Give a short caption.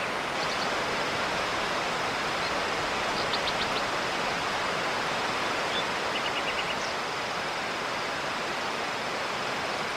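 Forest ambience: a steady, even rushing hiss with brief, high chirps and trills from small birds scattered through it.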